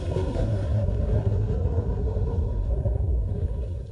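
A loud, steady low bass rumble from stage loudspeakers, the closing sustained bass of a dance track. It cuts off just at the end.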